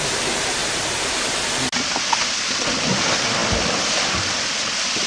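Steady rush of a waterfall pouring into a rocky pool, with a few faint splashes. The sound changes abruptly about two seconds in.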